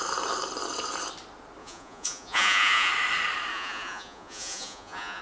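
Person slurping coffee from a cup in noisy sips: one long slurp, a short click, a louder long slurp, then two short ones.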